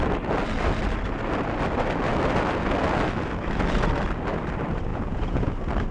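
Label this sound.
wind, jet aircraft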